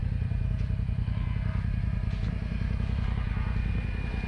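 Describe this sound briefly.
Polaris RZR side-by-side engine running steadily.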